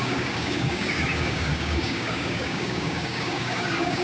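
A vehicle driving through floodwater on a road: its engine rumbles under a steady rush of water splashing against the body.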